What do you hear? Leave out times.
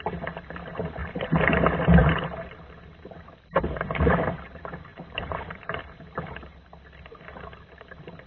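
Kayak paddle strokes in the water.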